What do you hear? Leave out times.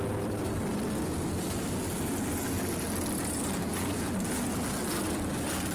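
A crowd of vintage motorcycle engines running together, loud and continuous, with several bikes revving up and down as they pull away onto the track.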